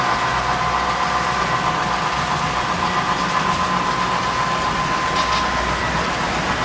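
Model train rolling along the layout track: a steady running rumble with a steady whine over it. A short high tone sounds near the end.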